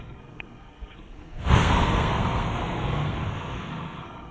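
A long breath blown out close to the microphone: a sudden puff about one and a half seconds in, then a hiss that fades over about three seconds.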